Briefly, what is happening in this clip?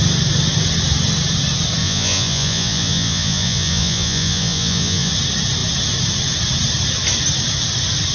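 Steady high-pitched insect chorus of the forest.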